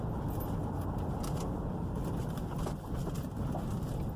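Inside the cabin of a Ford Crown Victoria Police Interceptor moving slowly: steady low engine and tyre rumble.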